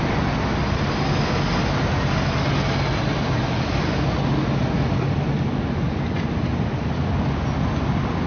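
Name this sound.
traffic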